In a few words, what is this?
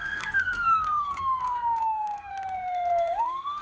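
siren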